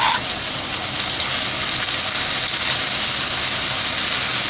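Ground red onion paste frying in hot ghee with cumin seeds in a frying pan: a steady crackling sizzle that grows slowly louder as more lumps of paste go in. A single light click about two and a half seconds in.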